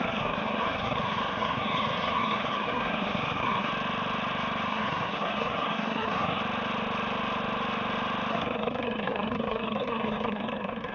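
Bolens 1050 garden tractor's engine running steadily and loud from the driver's seat while its front-mounted snowblower throws snow. The sound fades out near the end.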